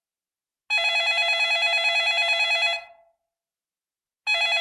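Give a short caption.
Telephone bell ringing.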